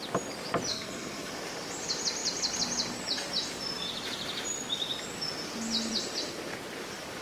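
A songbird singing several quick runs of high, down-slurred notes over quiet woodland ambience. Two sharp clicks come near the start, the second the loudest sound, and a short low hum sounds twice.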